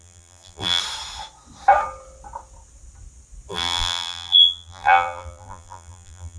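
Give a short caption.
Hard breaths and short metallic clinks from a 255 lb barbell with iron plates through a set of bench-press reps.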